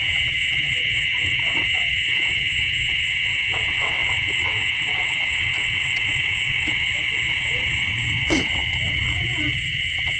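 Dense, steady chorus of small frogs calling after rain, with a higher pulsing insect trill over it; a single sharp click a little past eight seconds.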